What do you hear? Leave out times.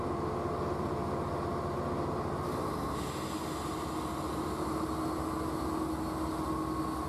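Renfe Class 594 two-car diesel multiple unit departing and running past, its diesel engine working loudly under power.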